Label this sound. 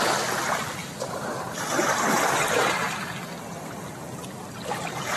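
waves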